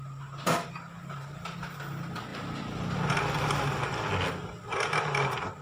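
Rear wheel of a Yamaha Mio Sporty scooter turned by hand with the CVT cover off, giving a faint, uneven rough noise from the clutch and driven-pulley assembly, the sign of worn, dragging pulley bearings. A sharp click about half a second in.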